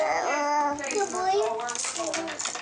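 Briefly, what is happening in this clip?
Young children's voices talking and babbling indistinctly in a small room.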